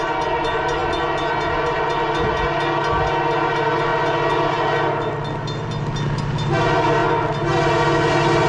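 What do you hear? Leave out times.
Diesel locomotive air horn sounding as the train approaches, over the steady low hum of the locomotive.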